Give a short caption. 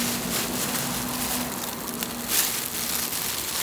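Egg and bread frying on a hot flat-top griddle.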